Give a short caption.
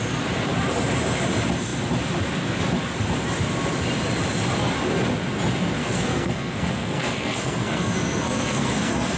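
Passenger train coaches running past close alongside the platform: a steady rolling rumble with wheel squeal and repeated clicks of wheels over rail joints.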